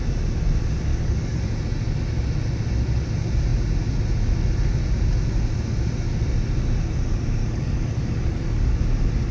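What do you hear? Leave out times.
Steady engine and road noise inside a car's cabin as it drives along a snow-covered road: a loud, constant low rumble with a hiss over it.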